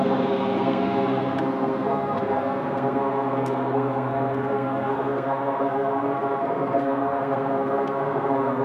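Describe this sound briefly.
Floatplane's piston engine and propeller at full takeoff power: a steady drone at one unchanging pitch, easing slightly as the plane runs away across the water.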